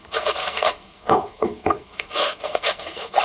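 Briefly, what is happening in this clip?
Cotton-gloved hands handling and turning a Nike Air Max Tailwind V sneaker, the gloves rubbing and brushing over its mesh upper in short irregular strokes.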